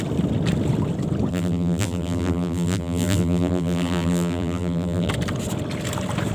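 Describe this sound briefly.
Steady wind and sea noise aboard a small outrigger fishing boat, with wind buffeting the microphone and a few faint clicks.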